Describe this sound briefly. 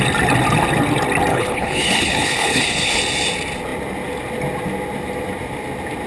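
Scuba regulator breathing picked up underwater.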